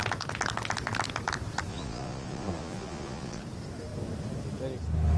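A small gallery of spectators clapping, rapid sharp claps that die away about one and a half seconds in, leaving quiet outdoor ambience. Near the end a steady low rumble comes up.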